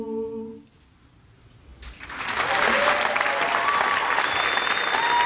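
An a cappella group holds its final chord, which cuts off about half a second in. After a brief hush, the audience breaks into applause with cheers and whistling.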